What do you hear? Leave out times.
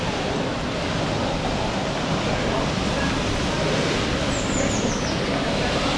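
Pedestrian-street ambience: indistinct voices of passers-by, footsteps and a low rumble of wind on the microphone.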